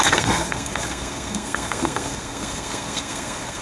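Sharp clicks and rustling of copper magnet wire being handled by fingers at a toroid winder's core, bunched in the first half second, then faint scattered ticks.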